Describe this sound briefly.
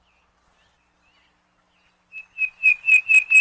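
Bird-like chirping.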